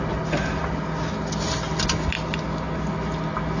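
Large channel-lock pliers being fitted around a spin-on fuel filter canister, with a few light metal clicks and taps about halfway through. A steady low hum runs underneath.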